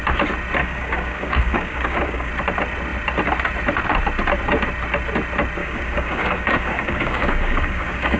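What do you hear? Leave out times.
A Realistic TRC-451 CB radio and its wiring being pushed and shuffled into a Jeep Cherokee's plastic dash opening by hand: irregular clicks, knocks and scrapes.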